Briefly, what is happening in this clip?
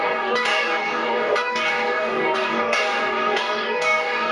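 Full peal of three swinging church bells tuned D-sharp, G-sharp and B, heard close up inside the belfry.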